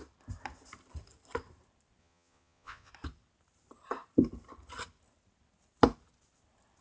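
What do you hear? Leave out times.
A large lump of slime being mixed by hand, stretched, folded and slapped down on a table: irregular slaps and squishes.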